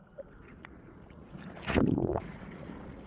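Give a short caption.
Surf and whitewater rushing and splashing right at a mouth-mounted GoPro held at water level while bodyboarding.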